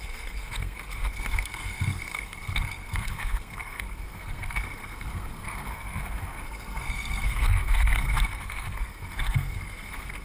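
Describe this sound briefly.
Mountain bike jolting and rattling down rocky singletrack: steady wind rush on the microphone with irregular knocks, clatters and low thumps from the bike hitting rocks.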